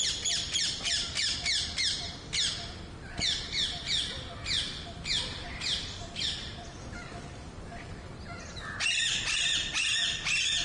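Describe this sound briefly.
Rose-ringed parakeets screeching.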